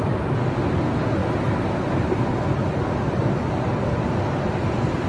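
Ocean surf breaking and washing up a sandy beach, heard as a steady low rumble with no single break standing out.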